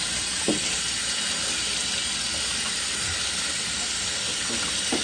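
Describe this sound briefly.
Kitchen faucet running steadily into a stainless steel sink as pieces of fish are rinsed under the stream by hand.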